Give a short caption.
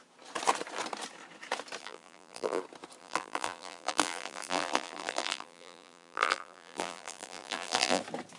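Hard plastic toy parts of a chrome-plated gold Tomica Drive Head transforming robot clicking and clattering as they are pulled apart one by one and set down, with irregular sharp clicks and knocks throughout.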